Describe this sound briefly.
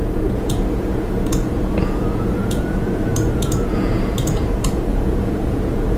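Computer mouse clicks, about a dozen short, sharp, faint clicks at irregular intervals over a low steady room hum.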